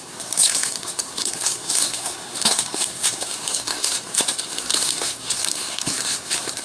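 A climber's boots and harness gear scraping and crunching against pine bark as he climbs down the trunk: an irregular string of faint clicks, crackles and scrapes.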